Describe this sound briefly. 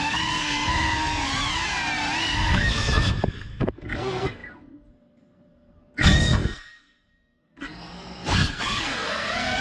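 Brushless motors of a GEPRC 5-inch FPV quadcopter whining, the pitch wavering up and down with the throttle.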